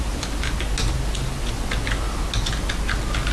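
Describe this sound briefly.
Computer keyboard typing: irregular runs of keystroke clicks, over a steady low hum.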